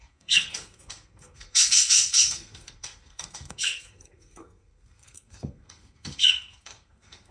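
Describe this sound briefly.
Budgerigar giving about half a dozen short, harsh chirps.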